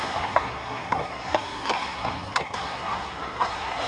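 Ice hockey play: skate blades scraping and carving on the ice, with scattered clacks of sticks and puck, the sharpest about two and a half seconds in.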